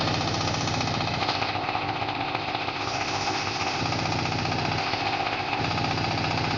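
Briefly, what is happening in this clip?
A power tiller's single-cylinder diesel engine runs steadily, driving a portable rice huller that is milling paddy, with the grain hissing and rattling through the huller.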